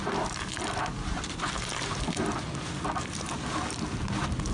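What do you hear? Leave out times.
A packed block of gritty dirt being squeezed and broken apart by hand, with a dense run of crunching and crackling as it crumbles and grit falls away.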